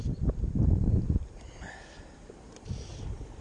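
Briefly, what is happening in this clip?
Wind buffeting the camera microphone.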